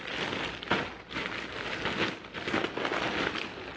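Plastic shopping bag rustling and crinkling in irregular bursts as groceries are pulled out of it.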